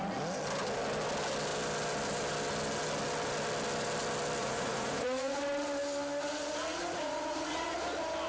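Pro Street drag motorcycle engine revved up and held at a steady high note on the starting line, then launching about five seconds in, its note climbing in stages as the bike accelerates away down the quarter mile.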